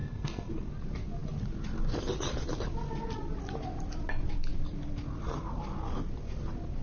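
Eating rice and dal by hand: fingers mixing rice on a plate, then chewing with soft mouth clicks. One sharper click comes about four seconds in.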